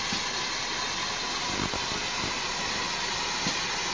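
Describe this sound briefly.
Steam locomotive, the GWR 'Earl' class 4-4-0 No. 9017, hissing steam loudly and steadily as it runs in slowly and stands, with a few sharp metallic knocks.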